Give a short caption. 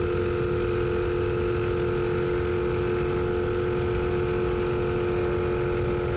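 Race jet boat's engine running under way at steady revs, heard from the cockpit, its pitch holding constant throughout.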